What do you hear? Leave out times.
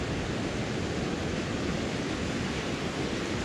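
Steady rush of surf breaking on a beach, mixed with wind buffeting the microphone.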